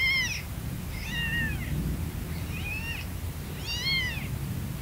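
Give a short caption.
Newborn kittens mewing while they nurse.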